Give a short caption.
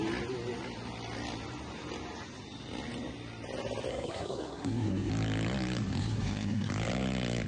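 Sidecarcross racing outfits' engines revving round a dirt motocross track, the pitch rising and falling with the throttle.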